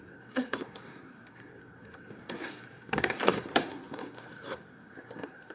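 A few short clicks and knocks of things being handled, busiest about halfway through, over a faint steady high-pitched hum.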